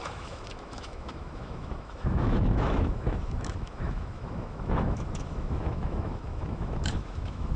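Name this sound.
wind noise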